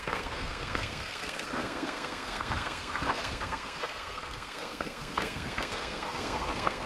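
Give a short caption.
E-mountain bike riding down a rough trail: tyres and frame rattling and clattering over dirt and rock, with wind buffeting the microphone.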